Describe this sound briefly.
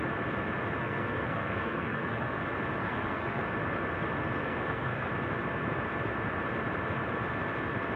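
Steady background hiss with two faint, steady high-pitched tones running under it and no distinct event: the recording's room tone and noise floor.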